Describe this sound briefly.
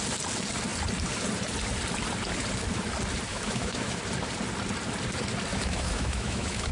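Burgers frying in butter in a pan over a wood fire: a steady sizzle with the fire crackling beneath, and a few low bumps.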